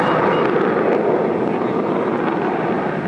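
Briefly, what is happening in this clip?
Jet noise from the twin Klimov RD-33 turbofans of two MiG-29AS fighters climbing at high power, their engines trailing smoke.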